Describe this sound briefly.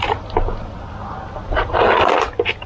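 Small plastic clicks and scrapes from a wiring-loom connector being worked with gloved hands and a small metal tool.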